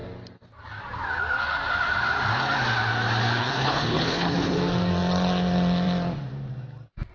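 Two drift cars sliding through a corner in tandem, tyres squealing hard and engines held at high revs, the engine pitch climbing in the middle. The recording cuts out briefly about half a second in and again near the end.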